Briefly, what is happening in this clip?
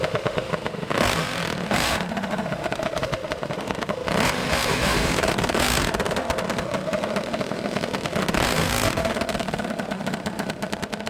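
Racing mini bike's 236cc billet-head single-cylinder engine started and revved in several sharp blips.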